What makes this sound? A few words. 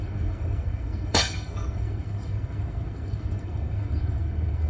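clink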